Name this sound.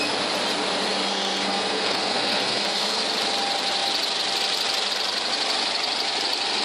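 freight train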